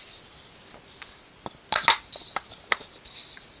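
Wooden kendama being handled, its ball and wooden body knocking together. Two sharp clicks come about two seconds in, followed by a few lighter ticks and faint handling rustle.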